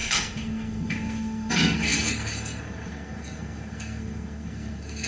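Hard debris clinking and rattling on a tiled floor: two sharp knocks at the start, then a short cluster of ringing clinks about two seconds in, followed by a few faint ticks.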